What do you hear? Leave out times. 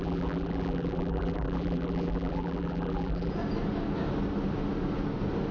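Inside a 2011 Gillig Advantage transit bus under way: the engine and driveline hum steadily under road noise.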